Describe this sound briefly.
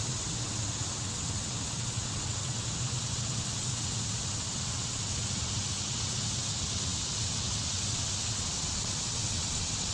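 A steady, high-pitched outdoor hiss that holds even throughout, with no distinct events.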